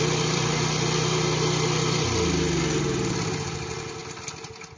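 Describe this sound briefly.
Small petrol engine running steadily.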